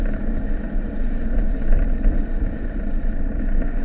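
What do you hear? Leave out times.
Mitsubishi Delica 2.8 turbodiesel van running steadily on the move, heard from inside the cabin as a low drone mixed with tyre and road noise.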